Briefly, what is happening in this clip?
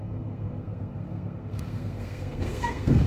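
Passenger lift travelling in its shaft.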